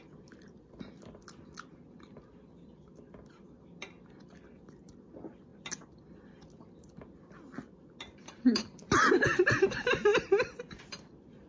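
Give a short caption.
A person tasting hot chocolate through a straw: soft mouth and handling clicks.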